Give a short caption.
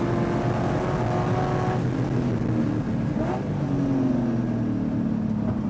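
Race car engine heard from inside the cabin at racing speed, its pitch climbing as it accelerates and falling away as it slows for corners, several times over.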